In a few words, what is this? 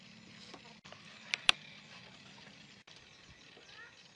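rooster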